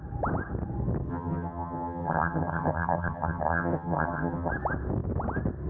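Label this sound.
siren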